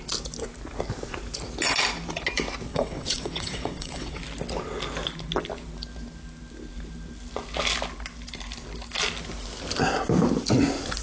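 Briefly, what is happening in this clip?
Close-miked chewing and mouth sounds of eating soft, creamy scalloped potatoes: wet smacks and scattered sharp clicks, a few louder than the rest.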